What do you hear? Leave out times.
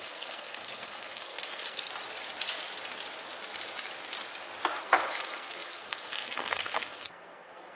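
Spring rolls deep-frying in hot oil in a wok.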